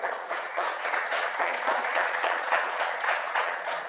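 Congregation applauding: many hands clapping together in a steady, dense patter.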